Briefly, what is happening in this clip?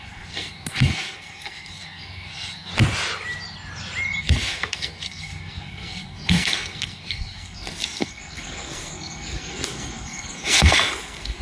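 Heavy 6-pound Elwell Yankee-pattern axe chopping into a fallen log.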